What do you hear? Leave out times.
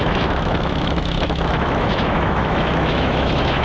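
Small motorcycle engine running at road speed with wind rushing over the microphone.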